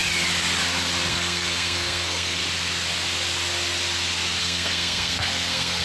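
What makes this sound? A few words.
power tool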